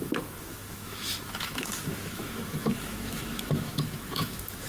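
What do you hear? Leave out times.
A few separate small clicks and taps from the plastic cover cap and pivot at the base of a windscreen wiper arm being handled by hand.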